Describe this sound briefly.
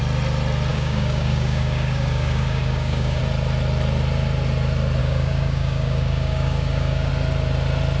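Engine of a Magnatrac MK2000 mini crawler loader-backhoe running steadily while the machine is driven.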